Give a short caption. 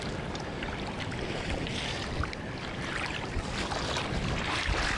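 Wind rumbling on the microphone over the wash of shallow surf, with scattered small splashes of water.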